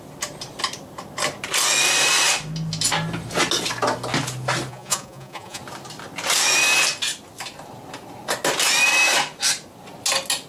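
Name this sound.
power drill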